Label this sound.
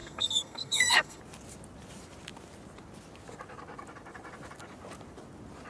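animal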